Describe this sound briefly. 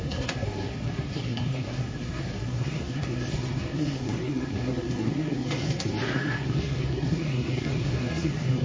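Steady low rumble of road traffic.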